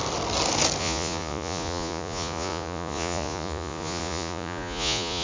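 Rice grains shifting and rustling with a plastic bag crinkling as a small mud measuring cup is dug into a bag of rice and filled. The hiss swells about half a second in and again about five seconds in.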